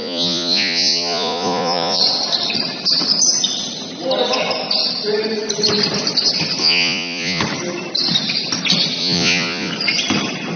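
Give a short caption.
Basketball shoes squeaking on a hardwood gym floor in short, high-pitched squeals, mixed with the thud of the ball bouncing and players' voices.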